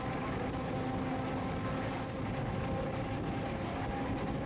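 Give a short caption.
Diesel locomotive running at speed, heard from right beside it: a steady engine drone with a few held tones over a loud, even rushing noise of air and wheels on rail.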